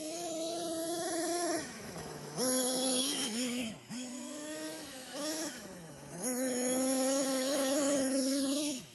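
Two-stroke nitro glow engine of a Hot Bodies Lightning GT 1/8-scale RC monster truck running hard with a high, steady buzz. It drops in pitch a few times as the throttle is let off, then climbs back up.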